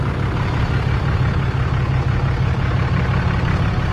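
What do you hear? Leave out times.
Steady road and engine noise inside a vehicle's cabin while driving, an even low rumble.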